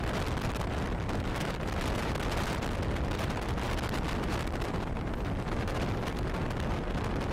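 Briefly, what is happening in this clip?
Loud, steady wind rushing over a microphone held outside a moving Mumbai suburban electric local train, with the train's running noise mixed in beneath.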